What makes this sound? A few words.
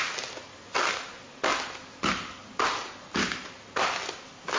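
breadsticks crushing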